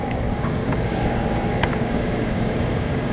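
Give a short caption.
Homemade heat pump dryer running: a dehumidifier's refrigeration compressor and blower fan, with the clothes dryer's drum turning, making a steady hum with a whirring rush of air. The compressor has just kicked on after its delay-on-make timer ran out.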